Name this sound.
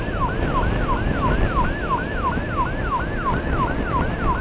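siren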